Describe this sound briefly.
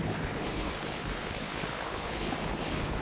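The TMC Dumont motorcycle's 1960s Rolls-Royce Continental six-cylinder aircraft engine running steadily as the bike is ridden, with a coarse, aircraft-like roar.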